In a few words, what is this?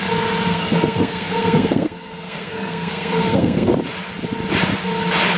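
steam locomotive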